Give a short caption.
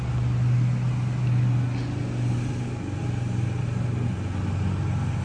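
Steady low rumble that swells and eases slowly, with a couple of faint light clicks.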